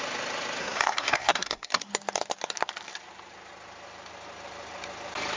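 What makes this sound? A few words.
plastic crushing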